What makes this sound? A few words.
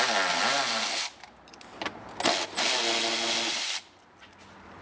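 power driver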